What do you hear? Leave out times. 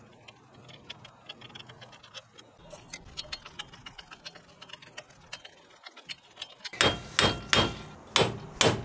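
Light metallic clicks and clinks of bolts and tools being worked.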